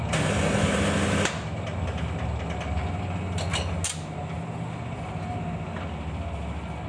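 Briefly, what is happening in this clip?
A 1960s Fuller 33 kV on-load tap changer mechanism being run through its taps. A steady low mechanical hum with a faint, slowly falling whine swells and fades as the contact carriages travel along the screw shafts. Sharp clicks sound as the contacts switch.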